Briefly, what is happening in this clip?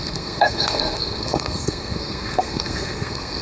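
Metal spoon clinking against a cast iron pan as baked beans are spooned onto toast over a wood fire.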